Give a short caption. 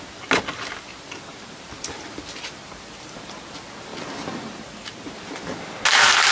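Eating and handling food at a wooden table: small taps and clicks.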